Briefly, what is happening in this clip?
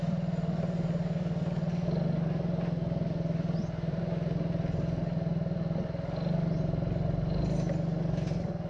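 A small motorcycle's engine running steadily while it is ridden along a road.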